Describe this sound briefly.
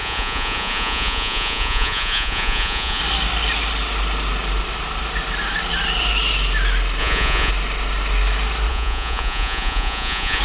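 Go-kart engine heard from on board, revving up and down as the kart accelerates and brakes through the corners over a heavy low rumble. A few short high squeals come through.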